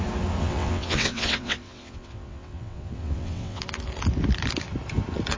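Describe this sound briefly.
Car tyre rolling over a heap of dry noodles.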